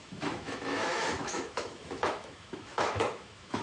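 Off-camera handling noise in a small room: a few scattered knocks and clicks with a stretch of soft rustling, as objects are picked up and moved about.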